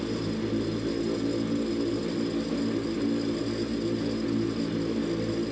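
An MWfly aircraft engine running steadily at about 3,300 rpm, holding an even engine note.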